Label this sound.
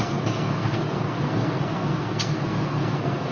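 sizzling meat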